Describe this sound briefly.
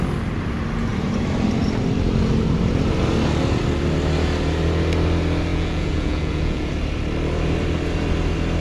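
A Yamaha scooter's engine running while riding through traffic, its pitch rising and falling with the throttle, and other vehicles passing.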